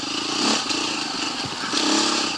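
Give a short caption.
125cc motorcycle engine running as the bike is ridden, revs rising and falling.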